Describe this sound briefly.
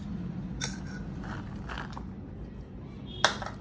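Metal spoon knocking and scraping against a steel mixing bowl while stirring a thick yogurt mixture.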